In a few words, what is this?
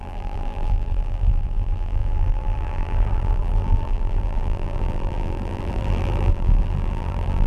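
train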